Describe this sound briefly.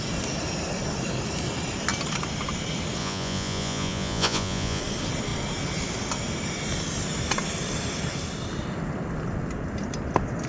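Rustling and light clicks of camping gear being handled in a tent, over a steady background of outdoor noise.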